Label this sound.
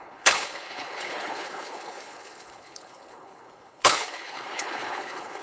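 pistol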